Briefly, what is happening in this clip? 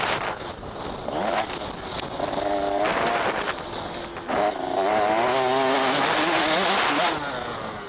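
KTM 85 SX two-stroke motocross engine revving hard as the bike is ridden over a dirt track, its pitch rising and falling again and again as the throttle opens and closes.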